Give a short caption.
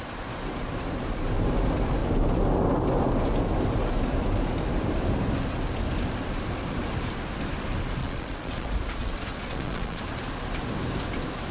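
Thunderstorm: heavy rain falling steadily.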